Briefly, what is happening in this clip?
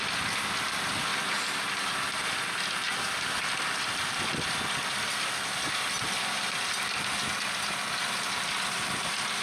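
John Deere 6R 215 tractor's six-cylinder diesel engine running under load as it pulls a five-furrow plough through the soil, with scattered clicks and rattles.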